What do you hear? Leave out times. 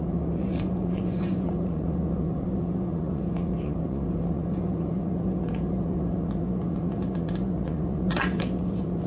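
Plastic pistol hard case being shut: faint handling rustles.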